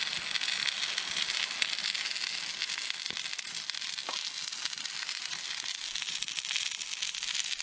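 Wood campfire burning with dense, steady crackling and popping, with a brief rising whistle about three and a half seconds in.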